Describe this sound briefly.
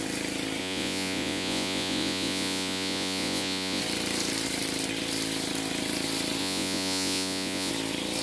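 Brush cutter's small engine running at high speed while its metal blade cuts grass, a steady engine note that dips and wavers briefly now and then.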